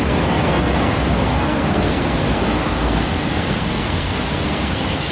Koloniestraße, Berlin - passers-by, scrapyard, distant mosque. Besides the clanking noises from the scrapyard you can also hear some vague murmurs and even singing from inside the Shiite Imam-Sadık-mosque over the street, if you listen carefully enough.
[I used the Hi-MD-recorder Sony MZ-NH900 with external microphone Beyerdynamic MCE 82]
Koloniestraße, Berlin - Passanten, Schrottplatz, Moschee in einiger Entfernung. Wenn man genau hinhört, kann man außer dem metallischen Scheppern vom Schrottplatz undeutlich auch die Sprechchöre und Gesänge aus der schiitischen Imam-Sadık-Moschee auf der anderen Straßenseite hören.
[Aufgenommen mit Hi-MD-recorder Sony MZ-NH900 und externem Mikrophon Beyerdynamic MCE 82]